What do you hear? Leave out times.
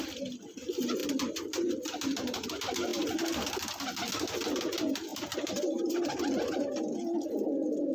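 A flock of domestic pigeons cooing continuously, many calls overlapping, with small clicks and rustles scattered through.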